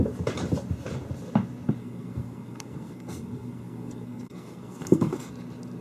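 A kitten scrabbling and bumping about inside a cardboard box, a run of soft knocks and scrapes, then one louder thump a little over four and a half seconds in as it leaps out. A steady low hum runs underneath.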